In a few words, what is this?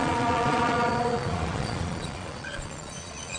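locomotive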